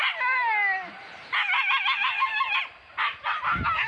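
Hunting dogs on a wild boar hunt yelping and howling in high, wavering calls: a falling howl at the start, then a quick run of yelps in the middle and a few more near the end.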